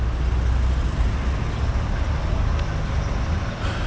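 Street traffic on a city road: a steady low rumble of car and truck engines and road noise.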